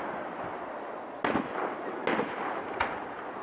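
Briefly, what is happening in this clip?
Aerial firework shells bursting in a display.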